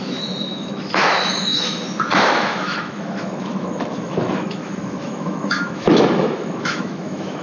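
A wad of paper towel held in metal tongs being rubbed and scraped across the wet surface of a hot metal wok, wiping it clean: rough rubbing strokes with a few louder sweeps among them.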